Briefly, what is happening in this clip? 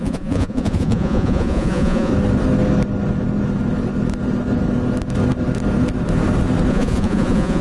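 Snowmobile engine running steadily while riding a trail.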